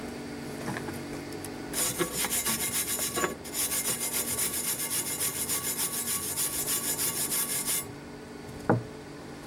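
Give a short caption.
Harsh rasping and scraping on a welded steel patch clamped in a bench vise.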